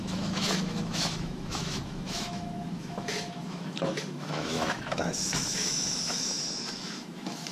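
Rustling, scraping and light knocks as a fabric gimbal carrying pouch is slid out of a paper sleeve and handled on a wooden table, with a longer scraping slide about five and a half seconds in.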